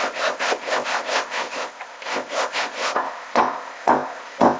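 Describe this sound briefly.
Handsaw cutting through a thick fire-charred timber board.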